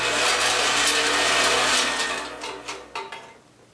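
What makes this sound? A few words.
weigh filler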